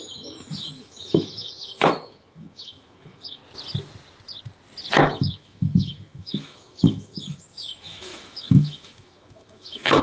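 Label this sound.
knife chopping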